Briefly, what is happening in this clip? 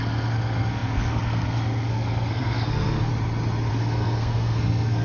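Heavy diesel engine running steadily, a low, even hum.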